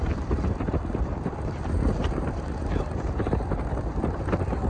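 Strong wind buffeting the microphone: a loud, gusty rumble that rises and falls irregularly without letting up.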